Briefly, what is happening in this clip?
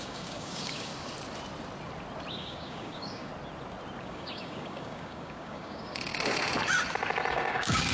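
Soft steady outdoor ambience hiss with faint, scattered bird chirps.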